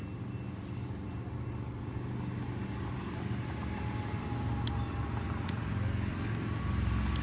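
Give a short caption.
Coal train hopper cars rolling past with a steady rumble of wheels on rail.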